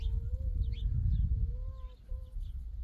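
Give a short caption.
Birds chirping in quick short notes.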